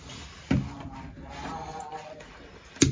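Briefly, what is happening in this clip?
Small clicks, scrapes and taps of needle-nose pliers working a thermostat wire at the plastic terminal base.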